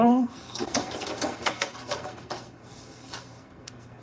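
A short hummed 'mm' rising in pitch, then about two seconds of quick, light clicks and taps, like small hard objects knocking together.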